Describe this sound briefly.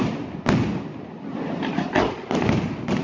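Fireworks display.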